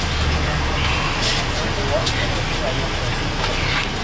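Cabin of an MCI D4000 coach bus: a steady low engine and road rumble, heavier for the first second or so, with two brief sharp clicks or rattles around the middle.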